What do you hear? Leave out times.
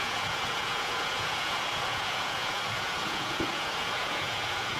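Band sawmill running steadily with its band wheel spinning: an even, continuous whirring noise that holds the same level throughout.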